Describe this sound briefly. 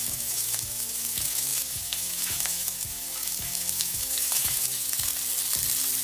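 Norwegian saba (mackerel) fillets sizzling in oil on a ridged grill pan: a steady hiss with many small crackles and spits.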